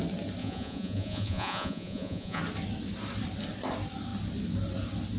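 A few light clicks and taps over a low steady hum as a beetroot dosa cooks on a flat dosa tawa. The first tap comes just as a steel spoon is lifted from the edge of the pan.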